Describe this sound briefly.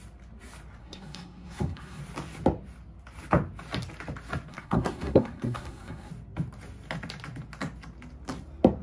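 Small hard plastic cat toys clattering on a hard floor and a cardboard scratcher as a cat plays: many sharp, irregular clicks and knocks.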